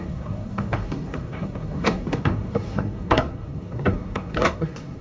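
Handling noise: irregular sharp clicks and knocks, about a dozen and loudest in the middle, over a steady low hum.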